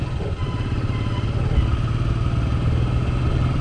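Motorcycle engine running steadily as the bike is ridden along the road, its exhaust beat coming through as a fast, even pulse.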